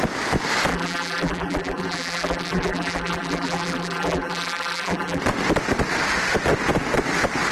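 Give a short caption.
Fireworks fired at close range in a dense, continuous barrage: rapid bangs and crackling, with no pause.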